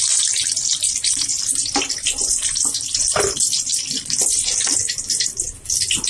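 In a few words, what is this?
frying oil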